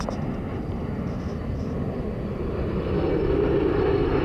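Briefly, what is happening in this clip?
A formation of jet aircraft flying past low.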